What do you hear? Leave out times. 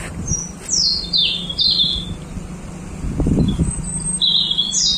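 Small birds chirping in quick runs of short, high, falling notes, coming in bursts with pauses between them, along with a few low thumps.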